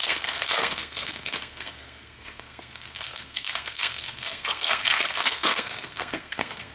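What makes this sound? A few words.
card pack wrapper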